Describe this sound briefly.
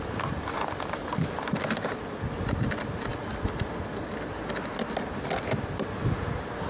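Honeybees buzzing around a hive in a faint, steady hum. Scattered sharp clicks and taps come through it.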